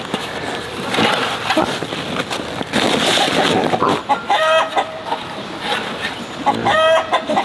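Chickens calling twice in the second half, short pitched calls, over the continual scrape and rustle of a metal scoop digging dry dirt and manure and tipping it into a woven plastic sack.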